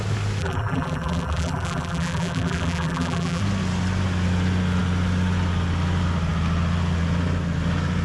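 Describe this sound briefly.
A four-wheel drive's engine running steadily at low revs, getting louder as the vehicle wades through a river crossing and climbs out.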